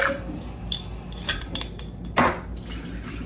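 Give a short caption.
Kitchen handling sounds: a metal measuring spoon clinking and tapping against containers as spices go into a food processor bowl.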